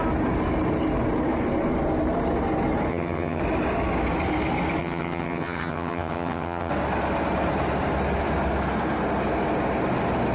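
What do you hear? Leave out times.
Diesel engine of a small sand dredger running loud and steady close up. It drives a gearbox and a centrifugal sand pump.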